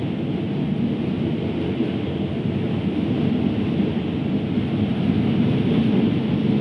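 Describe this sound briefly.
Train running, heard from on board: a steady, unbroken low rumble.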